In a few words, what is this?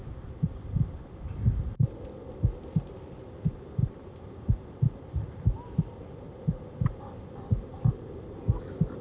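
thumping beat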